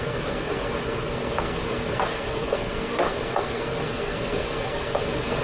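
Chicken and cabbage sizzling in a nonstick wok while a wooden spatula scrapes and pushes them through the pan, with about half a dozen sharp knocks of the spatula against the pan in the middle of the stretch. A steady low hum runs underneath.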